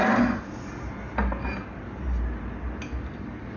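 Hands handling a diecast model airliner and its display stand on a desk: a short scraping rustle at the start, then a few light clicks.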